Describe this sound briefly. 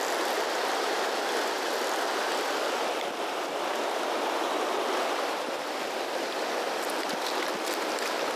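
A fast, rocky mountain river rushing over boulders through whitewater pocketwater rapids: a loud, steady rush of water close at hand.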